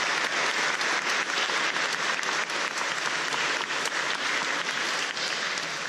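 Audience applauding: a dense clatter of many hands clapping, tapering off near the end.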